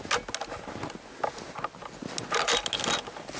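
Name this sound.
rifle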